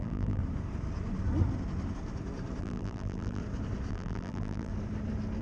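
Outboard motors of bass boats idling and running at slow speed, a steady low rumble, with a steady engine hum coming in about four and a half seconds in.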